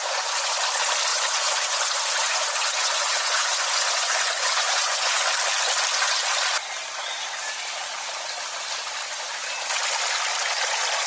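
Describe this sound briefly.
Water from holes in a bamboo pipe falling into a small pond.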